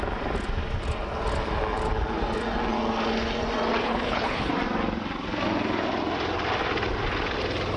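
Westland Lynx helicopter in flight, its main rotor and twin Rolls-Royce Gem turboshaft engines running steadily as it banks through a display manoeuvre.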